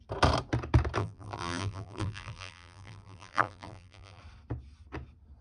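Card stock being handled on a Fiskars paper trimmer: paper sliding and rubbing against the trimmer and cutting mat, with a sharp click about three seconds in and a few light knocks after it.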